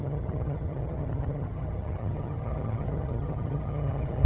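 Wind rushing over the microphone and fat tires running on pavement as the ENGWE Engine Pro folding e-bike rolls downhill at about 23–24 mph. A faint steady whine sits underneath.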